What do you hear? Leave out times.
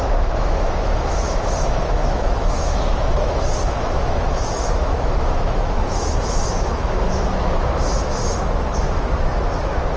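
Outdoor ambience at the webcam microphone: a steady low rumble of background noise.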